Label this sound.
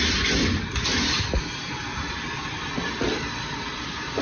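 cordless drill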